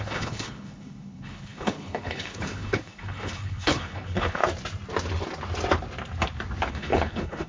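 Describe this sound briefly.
Irregular scuffs, scrapes and knocks of a climber working through a narrow rock tunnel.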